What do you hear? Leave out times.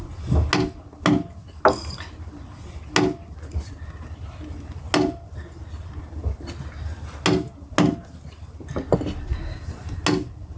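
Caulking iron being struck with a hammer, about a dozen sharp taps at uneven intervals, some in quick pairs, driving loops of oakum into a wooden deck seam.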